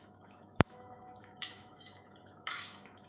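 Metal spoon scraping and tapping on a ceramic plate as dried coconut paste is spooned off it, with one sharp, ringing clink about half a second in and a few short scrapes after.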